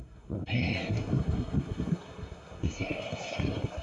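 Camel calling twice, a short call about a second in and a longer one near the end, over low irregular thumps.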